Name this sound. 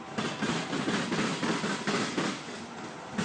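freight train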